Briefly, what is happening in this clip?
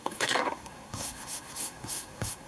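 Pencil and hand on a paper workbook page.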